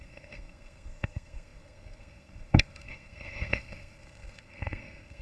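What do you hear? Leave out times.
A few short, sharp clicks and knocks over a quiet background.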